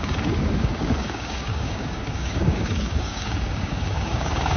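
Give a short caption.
Eurocopter EC130 tour helicopter with a shrouded tail fan lifting off and hovering close by: loud turbine and main-rotor noise that swells and fades.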